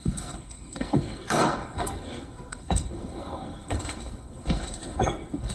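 A series of irregular knocks and thumps, the loudest about one and a half seconds in.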